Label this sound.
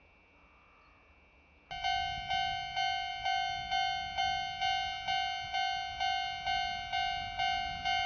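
crossing bell, train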